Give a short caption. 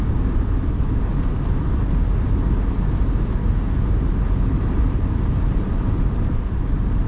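Mercedes 190D's 2.5-litre five-cylinder OM602 turbodiesel running steadily at cruising speed, heard from inside the cabin with tyre and road noise underneath.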